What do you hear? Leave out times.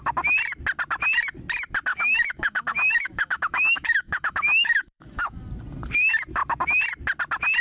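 Grey francolin (teetar) giving its loud territorial call.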